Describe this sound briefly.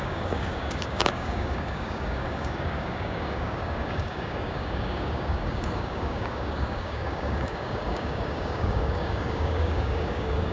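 Outdoor urban ambience.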